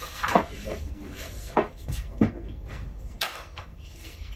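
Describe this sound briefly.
Several sharp knocks and clicks of household things being handled.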